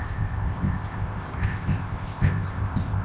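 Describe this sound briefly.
Crows cawing now and then over a steady low rumble of distant city traffic.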